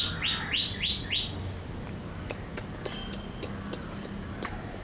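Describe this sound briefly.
A bird singing.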